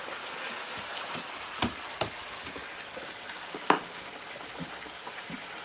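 Chicken wings frying in hot oil: a steady crackling sizzle, with a few sharp clicks or knocks about one and a half, two and three and a half seconds in.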